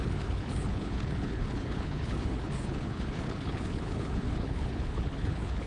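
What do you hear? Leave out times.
Steady rumble and hiss inside a car driving in heavy rain: tyres on a wet road and rain on the body.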